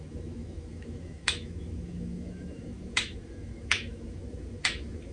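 Four short, sharp clicks over quiet room tone, the first about a second in and the rest roughly a second apart.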